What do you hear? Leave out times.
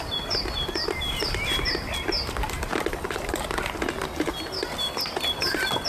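A small songbird singing a repeated two-note phrase: a high falling note.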